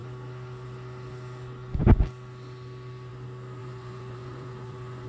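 Steady low electrical hum, with one brief low thump about one and a half seconds in.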